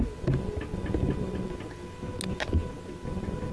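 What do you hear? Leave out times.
Computer keyboard typing in irregular taps.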